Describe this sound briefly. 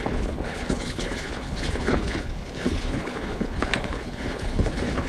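Mountain bike rolling over a dirt trail strewn with leaves: steady tyre and ride noise with a low rumble, and the bike's chain and parts rattling in scattered sharp clicks and knocks over bumps.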